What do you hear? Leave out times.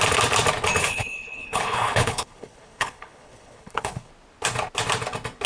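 Olivetti Lettera 22 manual portable typewriter.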